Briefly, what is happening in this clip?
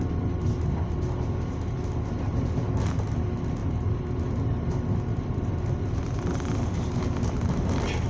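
Passenger train running at speed, heard from on board: a steady rumble of the wheels and carriage with a low hum and a few faint clicks.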